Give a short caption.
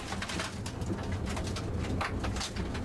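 BMW 318is four-cylinder engine running hard, heard from inside the cabin, with gravel and stones rattling and pelting against the underbody as the car drives over a loose dirt surface.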